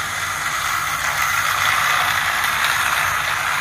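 Battery-powered toy train running on plastic track: a steady whirring rattle of its small motor and wheels, a little louder from about one and a half seconds in, cutting off suddenly near the end.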